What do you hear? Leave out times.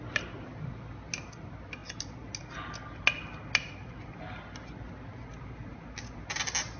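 A screwdriver turning the screws that hold the side cover onto an electric wheel hub motor: scattered sharp metal clicks and ticks.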